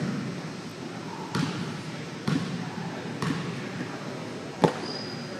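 Basketball bounced about four times, roughly a second apart, on a hardwood gym floor, followed about four and a half seconds in by a sharper, louder knock.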